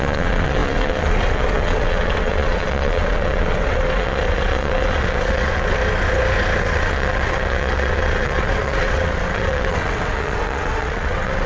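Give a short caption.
A small lift truck running as it drives along, a steady low rumble with a motor tone that slowly rises and falls as it speeds up and slows down.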